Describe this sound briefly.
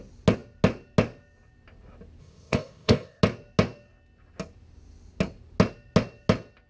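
Hammer driving a steel punch to knock a bearing out of a Hustler Raptor SDX mower deck spindle.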